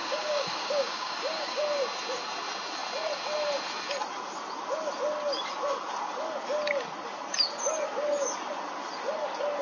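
A dove cooing over and over, a short phrase of about three notes repeated every second or so. Faint chirps of small birds come in during the second half.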